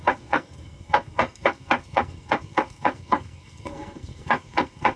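Kitchen knife chopping tomatoes on a wooden cutting board: a steady run of sharp knocks, about four a second. The knocks stop for about a second after three seconds, then four more follow.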